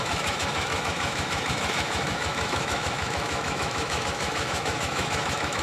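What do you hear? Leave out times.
Single-cylinder diesel engine of a two-wheel walking tractor running steadily under way, a rapid even chugging heard close up from the seat behind it.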